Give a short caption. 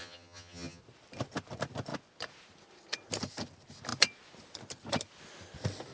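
A fold-out rooftop tent being opened on a pickup: the metal ladder clacks and rattles as it is pulled down, and the tent canvas rustles as it unfolds. The sound comes in irregular bursts of clicks and rustling.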